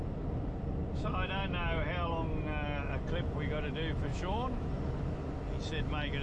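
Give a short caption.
Truck engine and road noise droning steadily inside the cab at highway cruising speed. A voice comes and goes over it several times.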